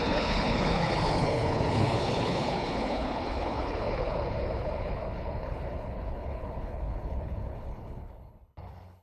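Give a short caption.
A low-flying airliner passing overhead.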